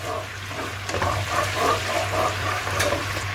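Lemon juice, salt and a little water simmering and sizzling with an oil tempering of mustard seeds, dals, dried chillies and curry leaves in a nonstick pan, stirred with a wooden spatula. It is being brought to a light boil to dissolve the salt.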